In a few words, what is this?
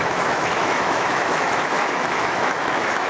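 audience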